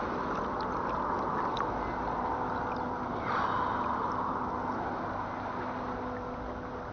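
Steady rush of flowing river water, with a few faint ticks and a brief swell of sound about three and a half seconds in.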